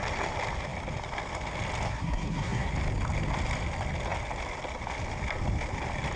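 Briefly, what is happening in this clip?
Wind rumbling on the microphone of a moving camera, mixed with the noise of tyres rolling over a gravel dirt road.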